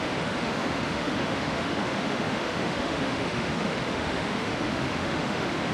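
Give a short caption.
Waterfall cascading over rock: a steady, even rush of falling water that does not change.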